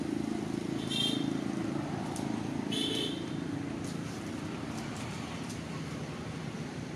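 Road traffic passing, with a vehicle's engine hum fading over the first few seconds. Two short high tones come about a second and three seconds in, and a few light clicks follow.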